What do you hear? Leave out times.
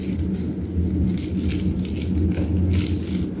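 Wet squelching and crackling of a plastic-gloved hand mixing marinated raw chicken pieces and vegetables in a roasting tray: many short irregular clicks over a steady low hum.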